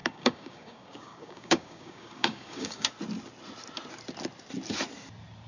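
Hard plastic interior trim panel of a Jeep Wrangler JKU clicking and knocking as it is pressed and snapped into place by hand. It makes a run of sharp clicks, the loudest about one and a half seconds in, and stops about five seconds in.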